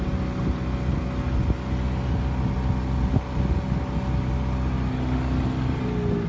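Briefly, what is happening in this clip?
Small boat's outboard motor running steadily while under way, with water and wind noise.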